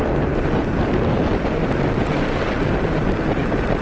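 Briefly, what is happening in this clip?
Steady wind rush on the microphone of a moving motorcycle, with vehicle noise under it.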